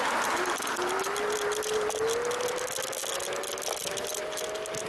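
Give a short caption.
Xplorer Ambassador electric scooter riding over street pavement.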